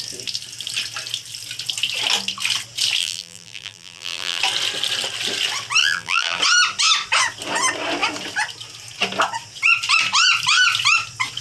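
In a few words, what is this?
puppy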